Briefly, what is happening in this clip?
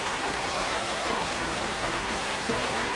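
Shallow river running over rocks and gravel: a steady rushing noise with no breaks.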